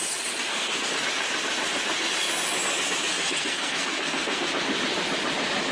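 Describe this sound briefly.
Covered hopper cars of a BNSF freight train rolling past, their steel wheels clattering on the rails in a fast, steady rhythm.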